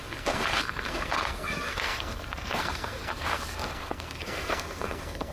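Footsteps crunching along a volcanic cinder path at a walking pace, one short crunch every half second or so.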